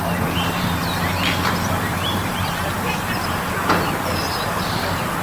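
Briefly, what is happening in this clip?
Outdoor ambience: scattered short bird chirps over a steady low hum, with faint distant voices.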